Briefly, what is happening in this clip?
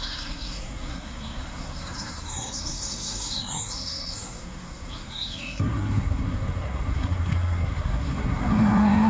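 Birds chirping over quiet outdoor ambience.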